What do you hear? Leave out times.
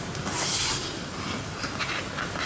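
Pages of a large hardcover photobook being turned by hand: soft paper rustling and sliding in several short bursts, about four page turns.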